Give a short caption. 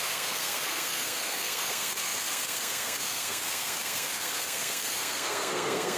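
Modified underbone motorcycle held at high revs through its open aftermarket racing exhaust, a dense, steady noise loud enough to swamp the microphone.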